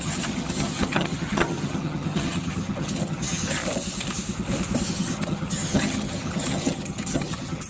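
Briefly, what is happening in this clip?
A small motor running steadily with a low, even hum, with scattered sharp clicks and knocks over it.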